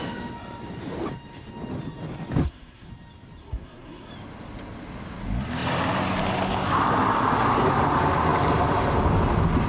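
A car engine revs up about five and a half seconds in and the car drives hard on a dirt road, with steady engine and tyre-on-gravel noise to the end. Before that it is quieter, with a few knocks and one sharp thud nearly two and a half seconds in.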